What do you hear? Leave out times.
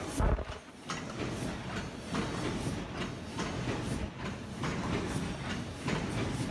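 Ultrasonic-heater paper cup making machine running at about 50 cups a minute: a continuous mechanical clatter of rapid clicks and knocks over a steady hiss.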